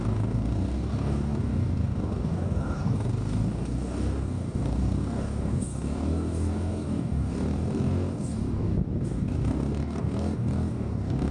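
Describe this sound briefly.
Quad bike (ATV) engine running.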